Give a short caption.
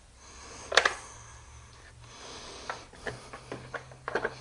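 Plastic air filter housing being handled and fitted onto a golf cart engine: scattered clicks and knocks of plastic parts.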